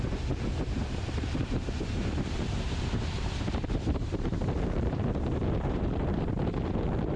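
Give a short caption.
Motorboat running at speed: heavy wind on the microphone and rushing water over a steady low engine drone.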